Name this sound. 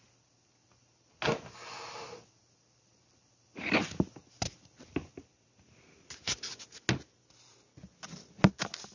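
cat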